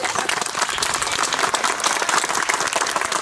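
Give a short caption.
Spectators applauding.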